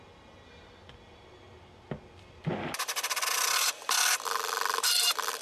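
KitchenAid stick blender switched on about two and a half seconds in, running loud and rough as it blends blue colorant into cold process soap batter.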